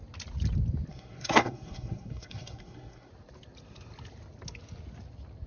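Cast net and its catch being handled in an aluminum jon boat: a low rumble, then one sharp knock about one and a half seconds in, followed by faint scattered clicks and taps.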